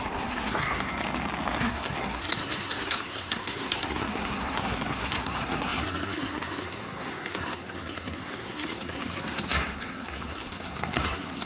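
Spicy seafood and bean-sprout braise bubbling and sizzling in a cast-iron skillet, with chopsticks and a spoon stirring and clicking against the pan. Partway through, starch water is poured in while the stew is stirred to thicken the sauce.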